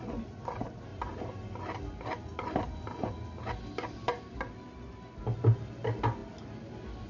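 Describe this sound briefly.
A metal utensil scraping chopped greens off a wooden cutting board into a steel pot: a quick run of sharp knocks and scrapes. Underneath is the steady sizzle of chili sauce cooking in the pot.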